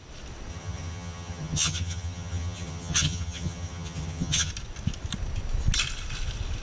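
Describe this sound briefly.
Footsteps on a wooded trail.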